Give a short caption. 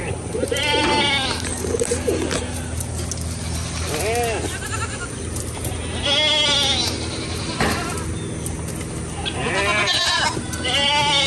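A goat bleating several times, with quavering, wavering calls, and pigeons cooing low in between, over a steady low hum.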